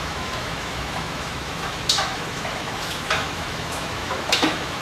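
Three or four light, sharp clicks about a second apart, from the air-shock hose being handled and fed under a motorcycle's lifted gas tank, over a steady low hum.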